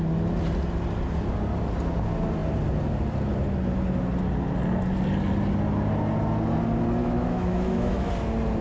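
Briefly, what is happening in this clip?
Mazda Miata's engine under track driving, heard from inside the cabin, its pitch climbing and falling repeatedly as the car accelerates and slows through corners.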